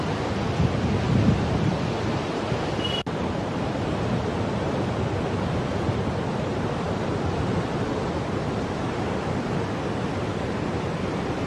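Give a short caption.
Floodwater rushing through the open crest gates of the Srisailam Dam spillway: a steady, even rushing noise.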